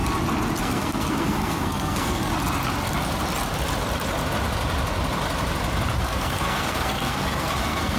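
Heavy truck's diesel engine running at low speed as it hauls a catamaran on a low trailer, a steady low drone.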